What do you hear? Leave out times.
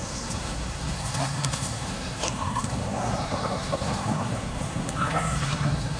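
Backyard hens clucking softly with short wavering calls, over a low steady hum, with a few sharp clicks scattered through.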